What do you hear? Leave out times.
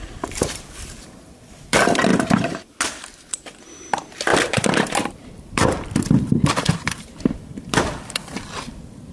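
Axe chopping firewood on a tree-stump chopping block.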